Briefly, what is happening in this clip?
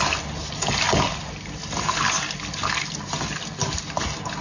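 Gloved hand mixing raw shrimp in marinade in a stainless steel bowl: a run of soft, wet, irregular strokes as the shrimp are turned over.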